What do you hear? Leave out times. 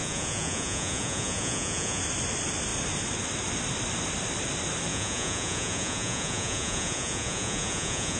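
A small waterfall in strong wind: a loud, steady rush of falling water mixed with wind buffeting the microphone. The gale is strong enough to blow the fall's spray back upward.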